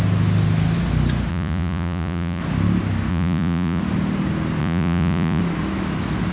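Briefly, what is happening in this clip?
Low rumble of an Airbus A320-232's twin IAE V2500 jet engines as the airliner flies over high up.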